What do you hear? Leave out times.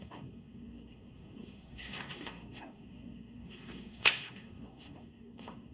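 Pages of a paperback picture book being turned by hand: several soft paper rustles and swishes.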